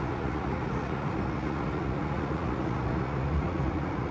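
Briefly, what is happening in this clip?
MTR M-Train electric multiple unit running at speed, heard from inside the passenger car: a steady rumble of wheels and running gear.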